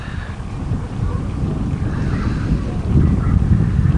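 Wind buffeting the microphone: an uneven low rumble that grows stronger about three seconds in.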